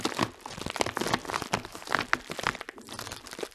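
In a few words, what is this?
plastic bubble wrap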